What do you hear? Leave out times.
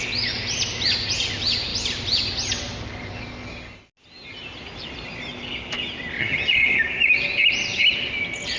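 Balls of yeast dough (luqaimat) frying in hot oil, sizzling and crackling in uneven bursts.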